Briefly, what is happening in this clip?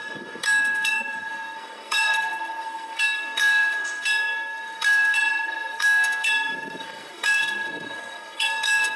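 Warning bells of an Italian FS 64-type level crossing ringing as the crossing closes.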